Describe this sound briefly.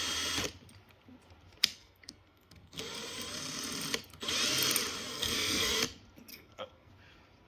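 Makita XPH12 brushless cordless drill's motor run in bursts on the trigger while the chuck is gripped by hand, spinning the keyless chuck tight.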